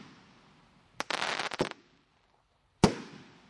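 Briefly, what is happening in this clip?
'Gator on Wheels' consumer fireworks cake firing shot after shot.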